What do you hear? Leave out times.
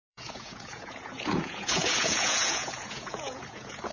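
Water splashing and sloshing as an Asian elephant moves in a pond.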